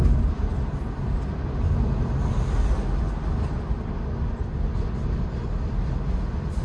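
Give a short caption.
Steady low road rumble and wind noise inside the cabin of a 2022 Honda Insight driving along with its sunroof open.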